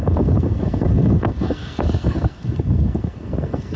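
Wind buffeting the microphone of the onboard camera in gusty, rumbling swells as the slingshot ride capsule swings and bounces through the air.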